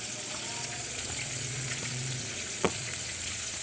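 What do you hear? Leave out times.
Flour-coated chicken pieces frying in hot oil in a pan.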